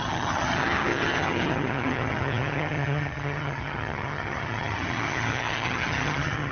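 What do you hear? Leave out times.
Two cars driving past on a street.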